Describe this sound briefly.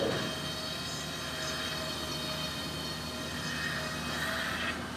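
Large breast-bench circular saw ripping a long timber board for decking: a loud, steady whining cut with several held tones.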